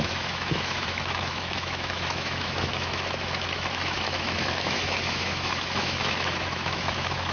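Heavy rain falling steadily as an even hiss, with a few faint ticks and rustles as a wet tent is taken down.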